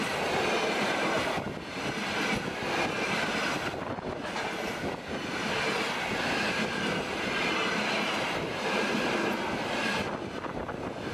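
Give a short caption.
A 2ES4K electric locomotive hauling a passenger train passes close by at speed.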